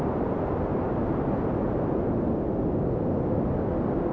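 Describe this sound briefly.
Blizzard wind.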